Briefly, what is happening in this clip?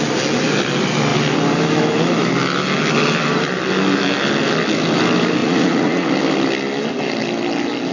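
A pack of dirt track racing motorcycles running hard, many engine notes rising and falling over one another as the field comes round the track.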